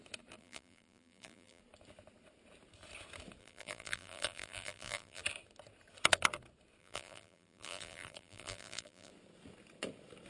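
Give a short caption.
Close handling noise in a gyrocopter's open cockpit: clothing rustle with scattered clicks and knocks as the pilot settles in and handles straps and controls, the engine not yet running.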